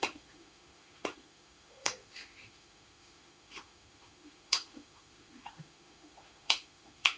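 Eating sounds: a metal spoon tapping and scraping in an enamel bowl, with chewing and lip smacks, heard as sharp clicks about every second.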